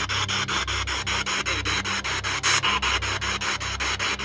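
Steady hissing static chopped by rapid, even ticks, about seven a second, over a low pulsing hum.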